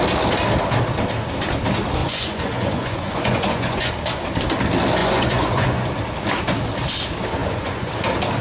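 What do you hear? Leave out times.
Sponge-board production machine with two-way deviation correction running: conveyor belts and guide mechanisms clattering steadily, with frequent sharp clicks and knocks and a few short hisses.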